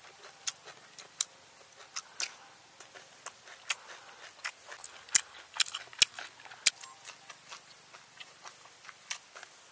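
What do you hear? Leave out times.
Close-up eating sounds.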